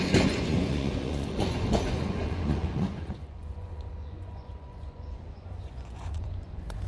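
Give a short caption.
Passenger coaches of a train behind an electric locomotive rolling past, a steady rumble with rapid clicking of wheels over the rails.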